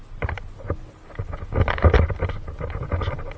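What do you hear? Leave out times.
Handling noise from a moving, body-mounted action camera: irregular soft knocks and rubbing against the mount.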